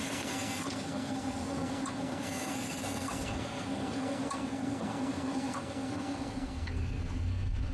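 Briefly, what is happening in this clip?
15-inch gauge miniature steam locomotive, a 2-6-2 modelled on the Sandy River & Rangeley Lakes type, running with its train: a steady low rumble of the carriages on the rails.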